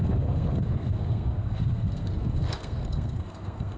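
Wind buffeting the microphone, a low rumble that eases off through the second half, with light scattered footsteps on pavement.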